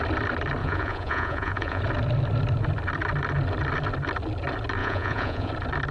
poplar leaves in the wind, recorded with a contact microphone.
(PCM D50, DIY contact mics)